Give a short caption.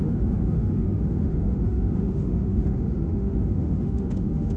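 Airbus A320-family airliner on its takeoff roll, heard inside the cabin.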